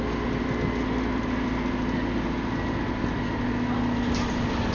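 Dennis Dart MPD bus under way, heard from inside the saloon: the engine and drivetrain run steadily under hard driving, with a steady whine over a low rumble.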